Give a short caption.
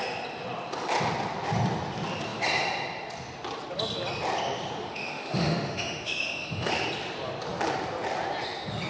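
A squash rally: the ball cracking off rackets and walls in quick irregular strikes, with short high squeaks of shoes on the court floor.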